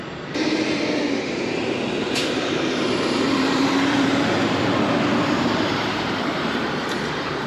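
A heavy vehicle's engine running: a steady loud noise that comes in about half a second in, with a low hum that drops slightly in pitch partway through.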